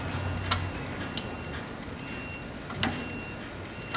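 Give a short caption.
Birds chirping in the background, with a few sharp clicks and knocks as a white plastic coil bobbin is handled by hand.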